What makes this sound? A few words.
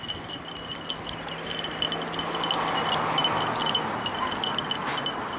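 dog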